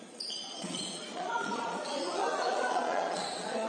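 A volleyball struck twice in quick succession, two sharp slaps about half a second apart early in a rally. Then a crowd of spectators' voices shouting, growing louder over the next few seconds.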